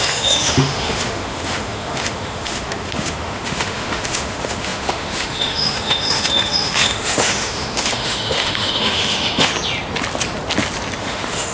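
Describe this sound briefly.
Footsteps crunching along a dirt forest path, with songbirds singing.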